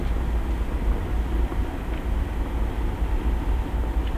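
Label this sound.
diesel locomotive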